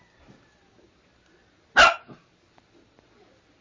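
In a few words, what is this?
rooster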